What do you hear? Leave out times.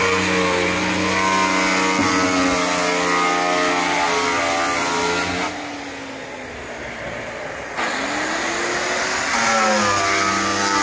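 Corded electric angle grinder with a sanding disc working over wooden boards; its motor whine wavers up and down in pitch as it is pressed into the wood and eased off.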